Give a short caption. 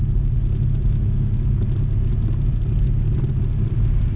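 Honda ADV160 scooter's single-cylinder engine running steadily on the move, with wind and road rumble on the camera.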